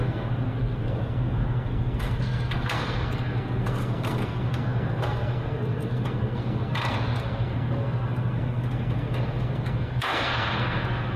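Small metal clicks and clinks of clecos being fitted with cleco pliers into an aluminium skin, with three louder metallic clatters that ring briefly, the loudest about ten seconds in. A steady low hum lies underneath.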